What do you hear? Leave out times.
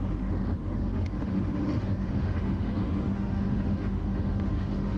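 Steady road and engine noise of a moving car heard from inside the cabin.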